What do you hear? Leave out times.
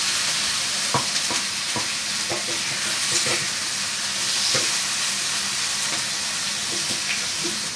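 Raw chicken pieces dropped into hot oil with sliced ginger in a frying pan: a loud sizzle that starts suddenly and slowly grows quieter. A wooden spatula taps and scrapes the pan now and then as the chicken is stirred.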